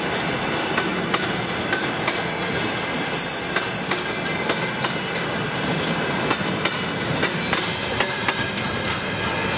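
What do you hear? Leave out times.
Freight train's flat wagons rolling past close by.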